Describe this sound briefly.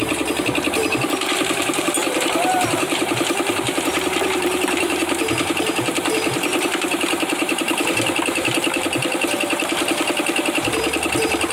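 Drum concrete mixer's engine running steadily at an even, fast beat while the drum turns.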